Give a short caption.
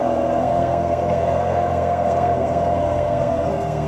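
Side-by-side UTV engine running under way, with a steady high whine over the engine note.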